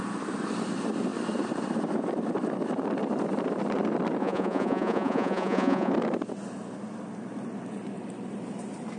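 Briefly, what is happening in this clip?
1986 Pontiac 6000 driving on a gravel road, its exhaust running through a universal FoMoCo muffler, heard out of the open driver's window together with tyre noise on the gravel and wind, growing louder.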